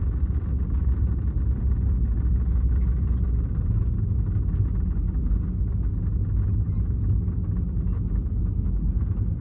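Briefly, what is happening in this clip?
Airbus A320 on its landing rollout, heard inside the cabin: a steady, loud rumble of engines and wheels on the runway.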